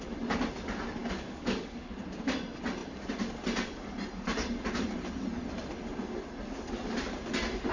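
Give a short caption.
Freight train cars rolling past in a steady rumble, with irregular clanks and clicks from the wheels and couplers.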